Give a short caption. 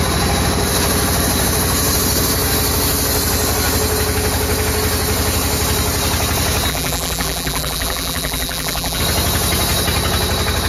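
Log band sawmill running steadily, a continuous low drone from its drive and blade.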